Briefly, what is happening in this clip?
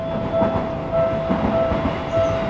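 Seibu Railway electric commuter train passing close over a level crossing, its wheels clattering on the rails with a few short high squeals, while the crossing's warning bell keeps ringing in a steady repeating ding.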